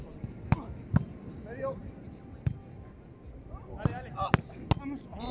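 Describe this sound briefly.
Beach volleyball in play.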